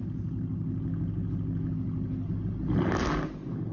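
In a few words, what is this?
car exhaust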